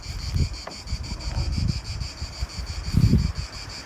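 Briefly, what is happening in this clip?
Insects chirring in a steady, high, finely pulsing drone, with low gusts of wind on the microphone.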